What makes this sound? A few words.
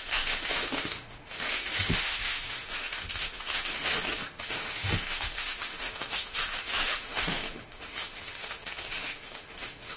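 card pack wrapper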